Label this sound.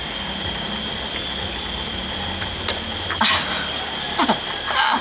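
laughter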